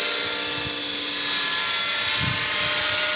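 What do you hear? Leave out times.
Outrage Fusion 50 electric RC helicopter with a Scorpion 4025-630kv motor spooling up.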